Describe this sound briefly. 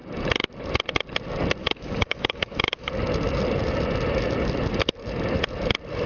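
Onboard sound of a vehicle driving a winding mountain road: its engine runs with a steady drone under a dense haze of road and wind noise. The sound is broken by many brief dropouts.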